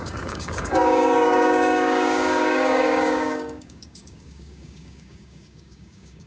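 A locomotive's multi-chime air horn sounds one long blast, a chord of several notes, for about three seconds and cuts off sharply. Under it and after it runs the low rumble of the train rolling on the rails.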